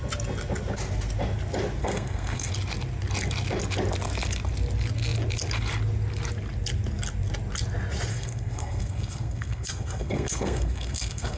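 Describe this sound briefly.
Crackling and crisp clicks of whole grilled fish being pulled apart by hand, its charred skin and flaky flesh breaking off the bones.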